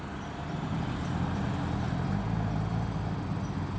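New Holland TM 140 tractor's diesel engine working steadily as it pulls a silage trailer across the field, getting a little louder about a second in.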